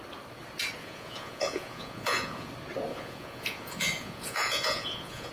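Metal spoon and fork clinking and scraping against a plate while food is cut and gathered, in a string of irregular sharp clinks, the loudest about two seconds in.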